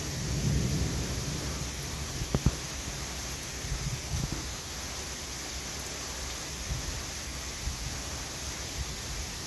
Soundscapes > Nature
STORM-Samsung Galaxy Smartphone, MCU Thunder, Booms, Rumbles, Heavy Rain Nicholas Judy TDC
Thunderstorm with booming and rumble, distant heavy rain.
boom, distant, heavy, Phone-recording, rain, rumble, thunder, thunderstorm